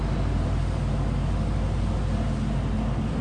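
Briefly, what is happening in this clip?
Kuhn straw-bedding blower and its tractor running steadily, the blower's fan throwing chopped straw: a dense hiss over a steady low engine hum.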